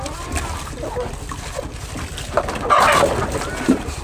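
Chickens clucking, with one loud, harsh squawk about three seconds in. Under it come soft clinks and splashes of plastic cups being washed by hand in basins of soapy water.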